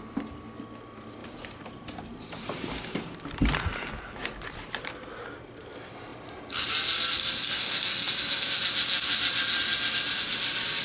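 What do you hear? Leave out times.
A few clicks and knocks.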